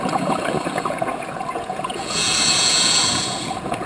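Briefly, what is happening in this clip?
Scuba breathing through a regulator, heard through an underwater camera housing.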